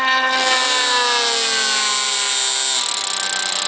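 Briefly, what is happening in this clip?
Engine of a Cermark Alley Cat RC pylon racer plane running at high revs in fast flight. Its pitch drops several times as the plane passes back and forth.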